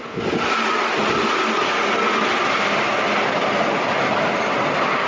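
JR West 205 series 1000-subseries electric commuter train running past close by: a steady rumble of wheels and running gear with a faint high whine. A brief dip in the noise comes just after the start.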